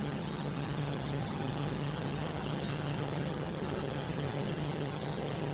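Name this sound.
background noise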